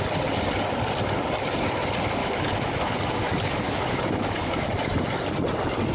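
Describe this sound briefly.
A motor vehicle's engine running steadily.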